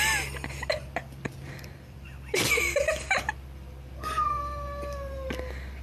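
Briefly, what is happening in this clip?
A domestic cat meowing.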